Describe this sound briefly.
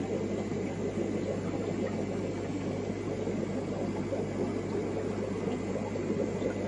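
Steady low hum and rushing of aquarium equipment in a discus fish room: air pumps driving sponge filters, running continuously without change.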